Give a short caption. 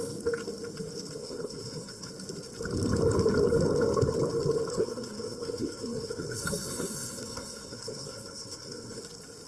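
Scuba diver breathing through a regulator underwater. Each breath is a short high hiss of inhalation.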